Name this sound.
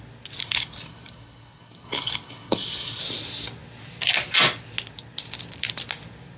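tape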